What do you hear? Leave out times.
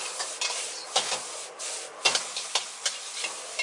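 A steel ladle clanks and scrapes against a wok in quick, irregular strikes as fried rice is stir-fried and tossed over a high gas flame, under a steady sizzling hiss.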